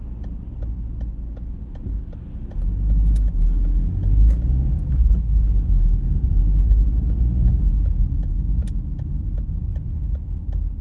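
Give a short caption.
Car cabin noise while driving.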